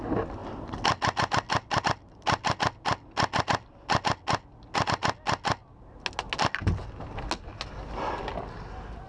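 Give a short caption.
Electric MK18-style airsoft rifle firing close to the microphone.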